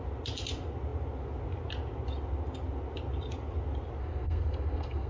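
Screwdriver turning a small screw into a plastic soap-dispenser housing: scattered light clicks and ticks of the bit and screw, with a dull bump about four and a half seconds in.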